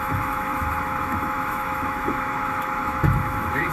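Steady hum of a Blue Origin New Shepard crew capsule cabin: an even hiss with two faint steady tones and a low rumble beneath. A soft thump comes about three seconds in.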